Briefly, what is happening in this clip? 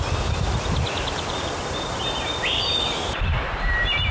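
Songbirds calling and singing in spring woodland: many short high chirps and trills, with irregular low rumbles underneath.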